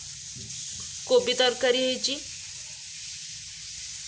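Cauliflower and potato curry sizzling in a kadai, a steady hiss that cuts off suddenly at the end.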